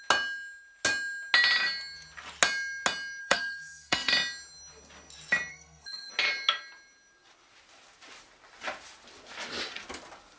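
A blacksmith's hammer strikes hot iron on an anvil, about a dozen uneven blows, each with a ringing metallic tone, bending over the end of an iron hasp blank. The blows stop about six and a half seconds in, and a rushing noise builds up toward the end.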